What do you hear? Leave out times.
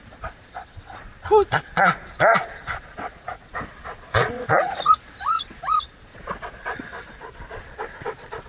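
Giant schnauzer panting quickly and steadily as it walks at heel, in fast even breaths through most of the stretch. Earlier, a person whistles three short rising notes and a voice speaks briefly.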